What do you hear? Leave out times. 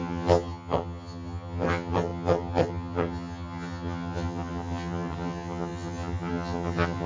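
Heavy Chinese cleaver chopping a bone-in boiled chicken on a thick round wooden chopping block: a long series of sharp knocks at an uneven pace, at times several strokes in quick succession.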